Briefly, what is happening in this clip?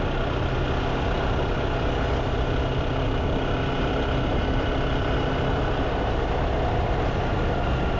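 Steady engine and road traffic noise heard from a moving bike on a city street, with a faint whine that drifts slowly in pitch.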